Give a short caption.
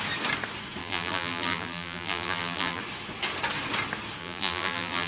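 Paper cup forming machine with a cup counting and stacking unit running at production speed, 52 cups a minute: a steady rhythm of sharp metallic clacks over a continuous mechanical clatter.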